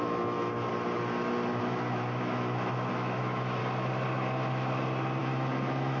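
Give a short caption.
Motorboat engine running at a steady speed and even pitch while towing a water skier.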